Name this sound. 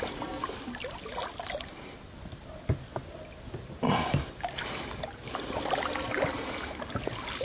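rowing oars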